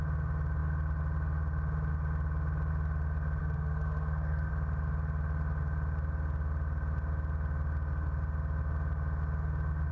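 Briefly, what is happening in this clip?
Single-engine light airplane's piston engine and propeller droning steadily, heard from inside the cockpit.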